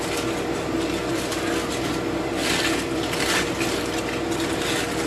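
Aluminium foil crinkling and rustling in irregular bursts as it is pulled open by hand, over a steady background hum.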